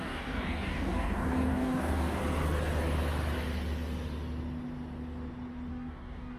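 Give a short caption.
Road traffic on the street beside the promenade: several cars pass one after another, each a rush of tyre and engine noise that swells and fades, over a steady low rumble.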